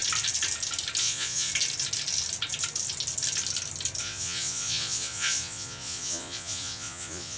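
Hot cooking oil in a wok on the stove giving a steady sizzling hiss sprinkled with small crackles, heated for frying potato fritters.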